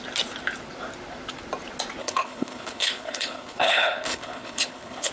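King crab leg shells cracking and snapping as they are broken apart by hand: a scattered run of sharp clicks, with one louder, longer crunching burst about four seconds in.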